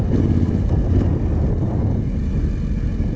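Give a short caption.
Yamaha Ténéré 700's parallel-twin engine, fitted with an aftermarket exhaust, as the bike rides a dirt track. The revs rise and fall several times.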